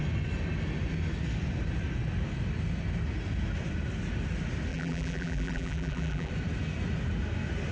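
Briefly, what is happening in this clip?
Freight train of covered hopper cars rolling past, a steady rumble of wheels on rail.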